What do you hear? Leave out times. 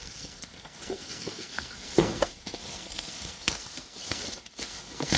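Plastic rubbish bag rustling and crinkling as it is handled and rummaged through, with items inside knocking.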